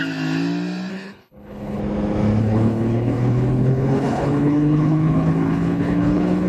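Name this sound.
car engine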